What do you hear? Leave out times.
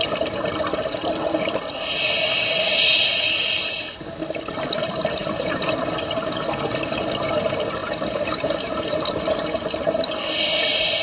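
Scuba diver breathing through a regulator underwater.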